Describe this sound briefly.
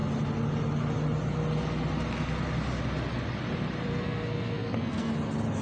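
Cabin sound of a LiAZ 5292.71 city bus under way: its MAN E0836 compressed-natural-gas engine and drivetrain running steadily, with road noise.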